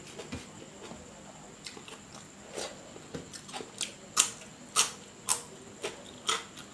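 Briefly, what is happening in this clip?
Close-up mouth sounds of a person eating fish curry by hand: irregular wet chewing, smacking and clicking sounds.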